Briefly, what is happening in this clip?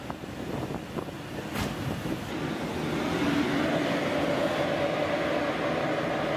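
Continuous peanut roasting machine running, a steady mechanical drone.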